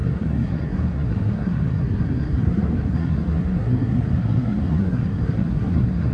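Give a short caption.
Steady, deep rumble of engine and airflow noise inside the cabin of a Boeing 787-8 airliner in flight.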